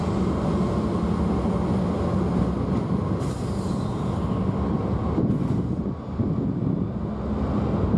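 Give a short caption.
Freight train passing close by: several Norfolk Southern diesel locomotives running, a steady low engine hum over the continuous rumble of wheels on rail.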